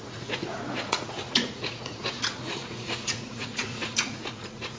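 A person chewing a mouthful of japchae sweet-potato glass noodles, rice and spam with the mouth closed: a run of irregular soft clicks, several a second.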